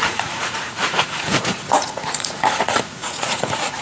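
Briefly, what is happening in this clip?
Thin nylon straps and the buckle of a Petzl Sirocco climbing helmet being handled: faint rustling with scattered small clicks.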